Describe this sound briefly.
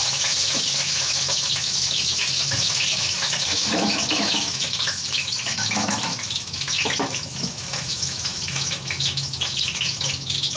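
Water running from a tap in a steady splashing hiss, with a few light clatters of kitchen utensils.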